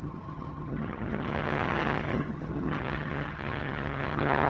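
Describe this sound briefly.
Airflow buffeting the microphone of a paraglider's onboard camera in flight: a rushing wind noise that swells and eases in several gusts.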